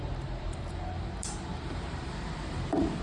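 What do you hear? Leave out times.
Light metallic clicks of a spring bar tool and a steel bracelet end link against a watch case's lugs while the bracelet is fitted.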